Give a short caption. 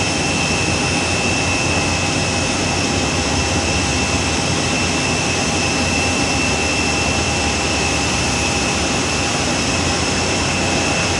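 Jet turbine whine and roar from an airliner at the gate, steady throughout, with a constant high-pitched whine over a broad rumble.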